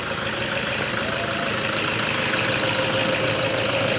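Toyota Innova 2009's 2.5-litre 2KD-FTV four-cylinder common-rail diesel idling steadily, with a steady high whine over it. It has just been restarted after its intake and EGR were cleaned, and it is still cold, warming up.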